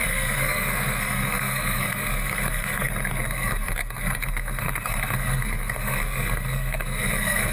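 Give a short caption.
Vehicle engine running steadily while driving along a rough dirt track.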